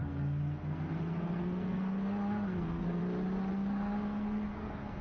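Ferrari engine heard from inside the cabin while driving: a steady drone whose pitch dips about two and a half seconds in and then climbs slowly.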